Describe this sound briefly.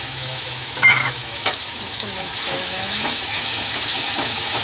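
Ground onion, garlic and chili paste sizzling in hot oil in a kadhai as a spatula stirs it.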